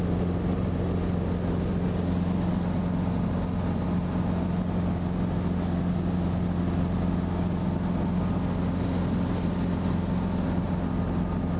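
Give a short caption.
Steady drone of a Robinson R22 helicopter in flight, engine and rotor heard from inside the cockpit, unchanging throughout.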